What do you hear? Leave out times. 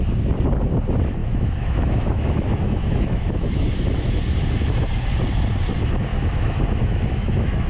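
Steady wind noise buffeting the microphone of a camera carried by a rider at racing speed.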